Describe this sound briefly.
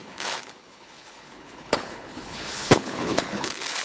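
Two Primed Pyrotechnics 1.3G barrage cakes firing.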